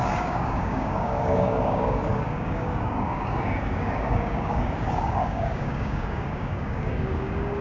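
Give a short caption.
Steady rumble of city street traffic, with faint engine tones from passing vehicles.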